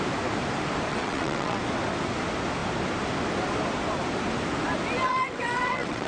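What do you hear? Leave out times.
Steady rushing roar of the big whitewater rapid at Lava Falls on the Colorado River. Faint short calls rise above it a few times.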